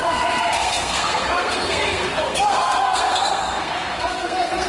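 Sounds of a futsal game on an indoor court: sneakers squeaking and the ball being struck, with players shouting. The sharpest and loudest hit comes about two seconds in.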